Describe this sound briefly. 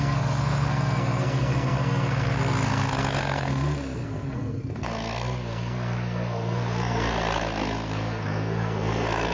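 Sport ATV engine held at high revs while the quad spins donuts, burning its rear tyres. The engine note holds steady for most of the time.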